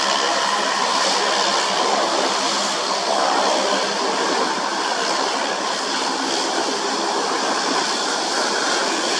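CASA CN-235's two turboprop engines running with the propellers turning as the aircraft taxis, a steady engine and propeller noise.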